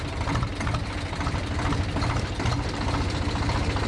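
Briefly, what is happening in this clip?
Diesel tractor engine running steadily with a low throb as the tractor drives along in gear.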